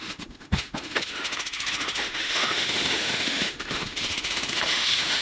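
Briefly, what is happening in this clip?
Tools and small parts clicking and knocking as they are picked up and handled.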